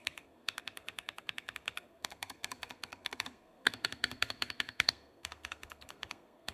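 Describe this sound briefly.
Typing sound test on a Razer BlackWidow V4 75% mechanical keyboard with factory-lubed Razer Orange tactile switches: rapid keystrokes in runs of fast typing, broken by brief pauses.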